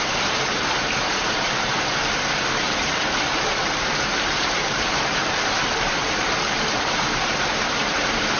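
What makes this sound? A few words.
rain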